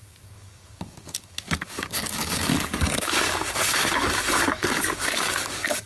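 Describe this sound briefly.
Paper and plastic packaging rustling and crinkling as a cardboard shipping box is opened and its contents handled, with scattered small knocks.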